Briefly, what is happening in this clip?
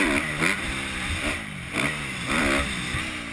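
2011 Kawasaki KX250F's four-stroke single-cylinder engine revving up and falling back again and again as the bike is raced on a motocross track.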